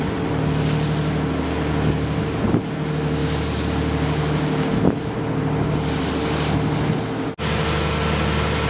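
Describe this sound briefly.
A boat's engine running steadily at cruising speed, a low drone that swells and fades in a slow rhythm, with wind gusting on the microphone and water rushing past the hull.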